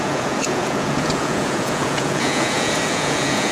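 Steady hiss of room noise with a few short sharp clicks and a faint high whine that fades in and out.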